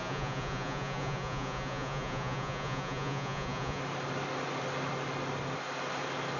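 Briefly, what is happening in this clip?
CTA 'L' elevated train running over steel elevated track, a steady rumble under a strong low hum that drops out briefly a few times.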